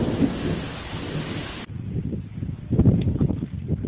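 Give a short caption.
Thunder.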